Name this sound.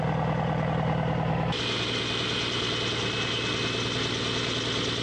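truck engine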